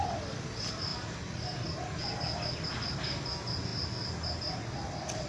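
Outdoor ambience: an insect, likely a cricket, chirping in a rapid, regular high pulse, with a dove cooing softly in a few short phrases.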